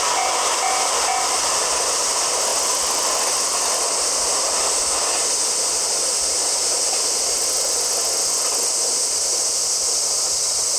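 A JR West 681/683-series limited express electric train runs past and its rumble slowly fades as it draws away. A level-crossing bell rings in an even repeating ding and stops about one and a half seconds in, with a steady high hiss over everything.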